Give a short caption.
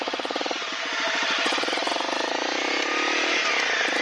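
Motorcycle engine running under way, its exhaust pulsing steadily with the revs rising and falling a few times as the rider accelerates and eases off, over road and wind noise.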